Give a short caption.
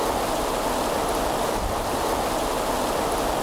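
Steady rushing of river water over a shallow rocky rapid.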